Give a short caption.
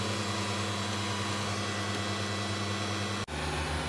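Diesel engine of a Cat tracked hydraulic excavator running steadily while the machine works its arm.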